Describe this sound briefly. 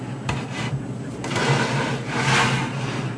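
Hands turning and shifting a Heathkit HG-10 VFO's metal chassis on a cutting mat: soft rubbing and shuffling.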